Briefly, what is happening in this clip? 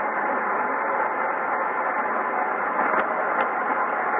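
Sony ICF-2001D shortwave receiver tuned to 3375 kHz AM in narrow synchronous mode, giving steady muffled hiss with frequent crackles of static. A weak AM broadcast signal from Radio Municipal is barely discernible in the noise.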